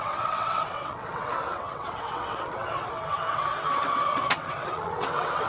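A flock of white laying hens clucking continuously, with a sharp click a little past halfway and a fainter one shortly after.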